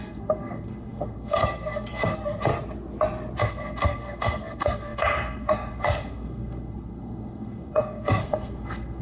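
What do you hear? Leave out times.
Chef's knife dicing an onion on a wooden cutting board.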